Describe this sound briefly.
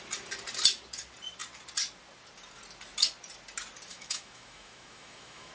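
Homemade all-steel butterfly knife (balisong) being flipped by hand, its handles clacking against each other and the blade in a series of sharp, uneven metallic clicks.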